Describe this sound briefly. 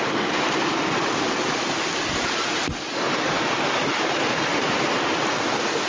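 Shallow mountain stream running over rocks: a steady rush of water.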